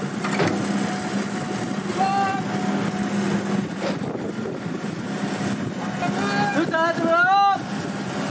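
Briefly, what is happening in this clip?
An engine running steadily, with men's shouted calls over it now and then.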